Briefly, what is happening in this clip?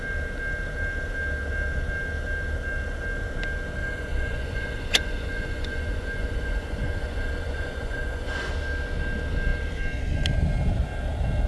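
Rail traffic.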